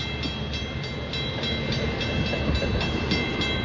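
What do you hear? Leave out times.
A train passing with a heavy low rumble while its multi-tone horn sounds four blasts, long, long, short and long: the standard warning for a grade crossing.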